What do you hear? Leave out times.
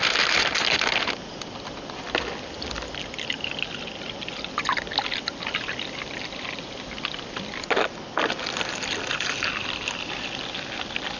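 A soft drink being poured from a bottle into cups.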